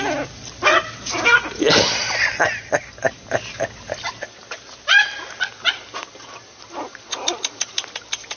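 Yorkshire terrier puppies giving a few short, high-pitched yips and small barks, the loudest about one and a half seconds in. A quick run of light clicks follows near the end.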